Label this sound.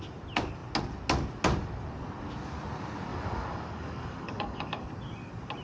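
power drill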